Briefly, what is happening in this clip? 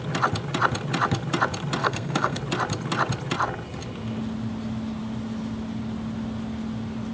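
Brother PQ1500S straight-stitch sewing machine topstitching a thick denim jeans hem.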